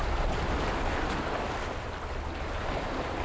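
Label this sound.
lake waves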